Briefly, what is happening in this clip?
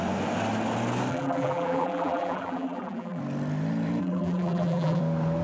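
Sports car engines pulling away one after another, revving hard with the pitch climbing through repeated rising sweeps.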